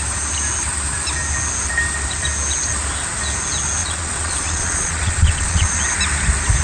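Rural outdoor ambience: small birds chirping over a low steady rumble, with a high note pulsing about once a second and a faint steady high hiss. A few low thumps come near the end.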